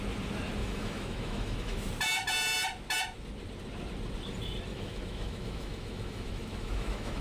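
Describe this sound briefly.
Heavy vehicle's engine running under way, heard loud from inside the bus-style cab beside the engine cover.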